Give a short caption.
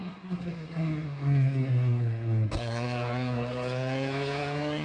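Rally car engine running hard and loud up a hillclimb course, its pitch falling and rising in long sweeps as the car slows and accelerates.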